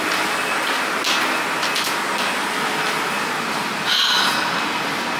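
Steady hiss of hotel ventilation, with a few faint clicks and one short, loud, breathy burst about three and a half seconds in.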